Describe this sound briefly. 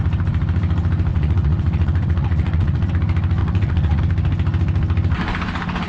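Small wooden boat's engine running steadily under way, a loud, even drone.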